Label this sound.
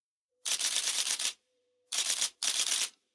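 clatter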